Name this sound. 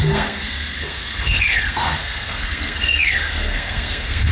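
bird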